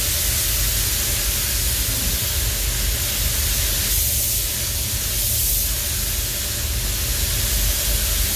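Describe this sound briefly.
Compressed-air paint spray gun hissing as paint is sprayed onto a coach bus's body. The hiss starts abruptly and swells and eases a little in places, over a steady low hum.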